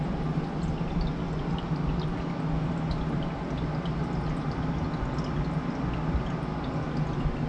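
Aquarium water trickling and dripping: scattered faint ticks of small drops over a steady low hum.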